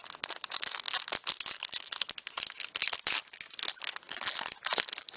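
Foil wrapper of a Pokémon trading-card booster pack crinkling as it is torn open and handled, a dense run of sharp little crackles.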